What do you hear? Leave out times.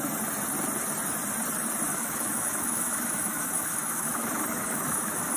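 Coast Guard MH-65 Dolphin helicopter hovering close overhead: a steady, loud rotor and turbine noise.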